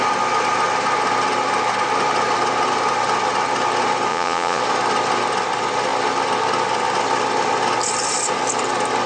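Milling machine spindle running steadily as an eighth-inch twist drill cuts a cross hole into a brass rod, with a brief high hiss near the end.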